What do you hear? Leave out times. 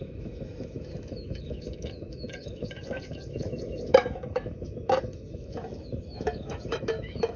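A metal cooking pot on a camp stove being handled as oil is added.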